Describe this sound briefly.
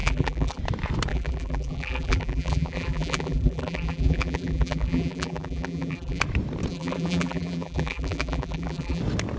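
Speed skates' long blades scraping on natural river ice, with frequent sharp clicks scattered through it and a low wind rumble on the microphone from the moving camera.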